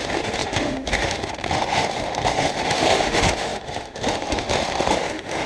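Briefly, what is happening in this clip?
Gift wrapping paper being torn and crumpled by hand close to the microphone: a continuous rustle broken by sharp rips.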